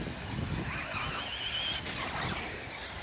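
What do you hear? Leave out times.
Radio-controlled truggies racing on a dirt track.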